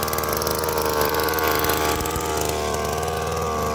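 Small petrol engine of a backpack power sprayer running steadily at a low, even speed.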